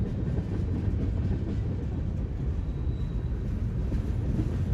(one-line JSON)
{"title": "S Alabama St, Indianapolis, IN, USA - Eastbound CSX Freight Train in downtown Indianapolis", "date": "2019-04-22 21:29:00", "description": "A CXS Freight Train Eastbound out of downtown Indianapolis. No horn because that section of track going through downtown is elevated. The trains have to slow to a crawl coming through downtown. Record on April 22, 2019 at 9:29 pm. Recorded with Sony ICD-SX712 using the recorder’s onboard mics.", "latitude": "39.76", "longitude": "-86.15", "altitude": "221", "timezone": "America/Indiana/Indianapolis"}